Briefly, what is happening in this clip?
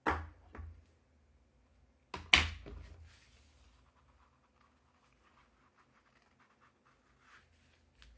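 Two sharp knocks on a tabletop.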